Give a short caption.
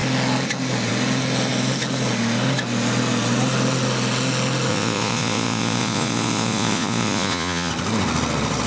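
Ford 8000 pulling tractor's diesel engine running flat out under load as it drags the weight sled, a steady drone with black smoke pouring from the stack.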